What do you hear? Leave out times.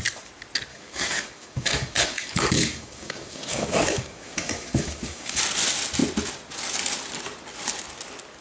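Cardboard box being opened by hand: wrapping torn and crinkled, and paper packing inside rustling, with a few sharp knocks along the way.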